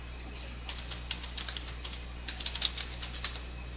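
Typing on a computer keyboard: a faint, irregular run of quick key clicks starting about a second in.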